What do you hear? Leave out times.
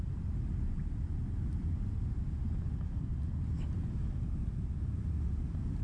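Steady low wind rumble buffeting the microphone.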